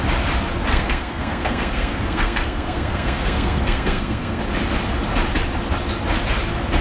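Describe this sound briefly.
Tatra T4D and B4D tram set running along the track, heard from inside a passenger car: a low rumble with a steady hum, and frequent clatter and knocks from the wheels on the rails.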